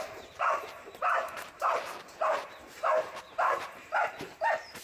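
A dog barking over and over at a cat it has chased up a tree: short barks of even loudness, about two a second.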